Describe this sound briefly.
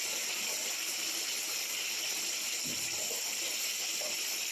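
Tomatoes and eggs sizzling in a frying pan: a steady high hiss that starts and stops abruptly.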